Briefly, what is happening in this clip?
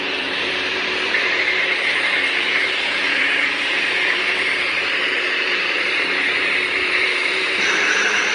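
Several ignited lightsabers' sound boards humming together.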